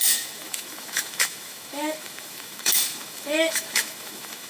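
Spring-powered airsoft Beretta 92FS pistol firing twice, nearly three seconds apart, each shot a sharp snap. Between the shots come short squeaky creaks as the slide is pulled back to cock the spring.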